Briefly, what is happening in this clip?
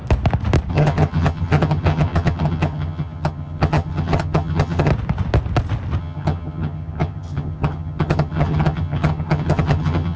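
Aerial fireworks display going off across an open field.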